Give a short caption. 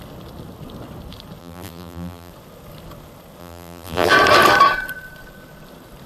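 Gravel bike rolling along a paved road, picked up by a handlebar-mounted camera.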